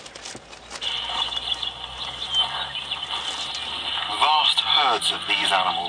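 Audio from a small portable TV receiver's speaker: the broadcast sound cuts out as the set searches for the channel, then a steady high hiss returns about half a second in, and a voice from the broadcast comes back near the end.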